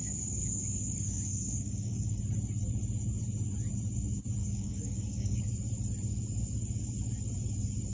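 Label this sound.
insects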